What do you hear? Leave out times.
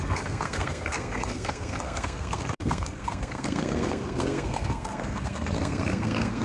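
Horses' hooves clip-clopping on a paved road, a dense run of hoofbeats throughout.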